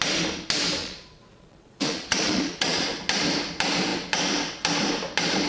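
A hammer strikes the end of a hardwood hatchet handle, driving the hatchet head down onto it to seat it. Sharp blows come about two a second, with a pause of about a second near the start.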